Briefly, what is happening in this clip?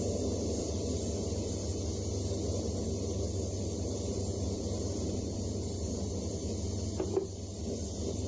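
Gas torch flame hissing steadily as it heats metal in a casting crucible, with a steady low hum underneath.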